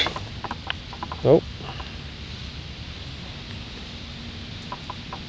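Hands handling a mushroom and a pocket knife: a few faint clicks and rustles over a steady quiet outdoor background, with a brief spoken 'nope' and 'oh'.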